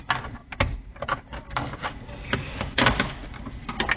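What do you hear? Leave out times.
Scattered clicks and knocks of tools working the plastic door-panel trim.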